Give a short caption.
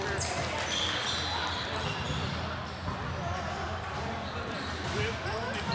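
Busy indoor volleyball gym: balls bouncing and being hit on the hard court floor across several courts, with players' indistinct chatter and calls echoing in the hall. A few short, high squeaks of shoes on the court stand out now and then.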